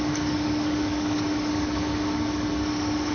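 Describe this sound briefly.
Steady electrical hum of workshop machinery, one constant tone over a low rumble, with a couple of faint light ticks.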